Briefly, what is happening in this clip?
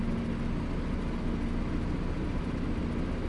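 In-cab drone of a Kenworth prime mover's Cummins 15-litre diesel engine pulling hard at highway speed, with tyre and wind noise, while overtaking another road train.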